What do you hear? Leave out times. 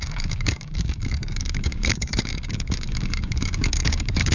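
Wind buffeting an action camera's microphone while riding a mountain bike, with the bike rattling and knocking over rough trail throughout.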